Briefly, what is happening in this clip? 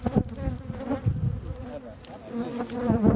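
Many honeybees buzzing around a disturbed hive, the buzz rising and falling in pitch as bees fly past close by.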